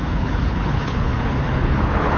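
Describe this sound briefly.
Road traffic: a steady low rumble.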